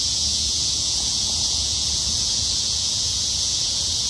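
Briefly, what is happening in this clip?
A dense chorus of summer insects making one steady, high-pitched drone that does not let up, with a faint low rumble underneath.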